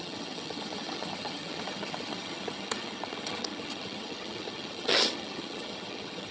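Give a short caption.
Steady hiss of rain.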